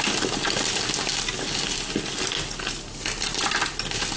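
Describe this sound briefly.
Dyed blocks of chalk being bitten and chewed up close: sharp, irregular crunches and cracks between stretches of gritty grinding. This chalk has been dyed and pasted, which makes it crunchier and dustier than plain chalk.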